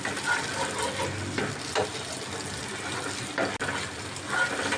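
Spatula stirring and scraping chopped garlic sautéing in butter and oil in a nonstick pot, over a low sizzle, with two sharp knocks against the pot about two and three and a half seconds in.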